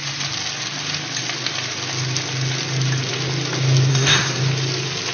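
Slotted metal spatula stirring diced potatoes and kidney beans frying in a non-stick kadhai, with a light sizzle, over a steady low hum. About four seconds in, the spatula clinks sharply against the pan.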